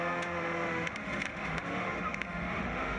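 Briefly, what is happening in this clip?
Crate modified race car's V8 engine heard from inside the cockpit at racing speed, loud throughout.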